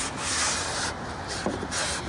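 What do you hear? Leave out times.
Cloth rag wiping over the truck's engine-bay panels and trim, a run of irregular rubbing strokes.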